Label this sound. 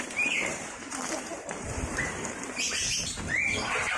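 chicken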